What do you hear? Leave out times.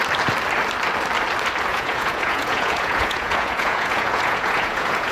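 A roomful of people applauding steadily and warmly.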